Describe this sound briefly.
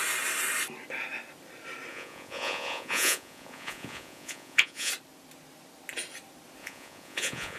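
A person breathing hard close to the microphone.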